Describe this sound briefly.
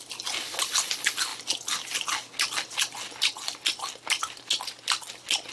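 A person chewing deep-fried food.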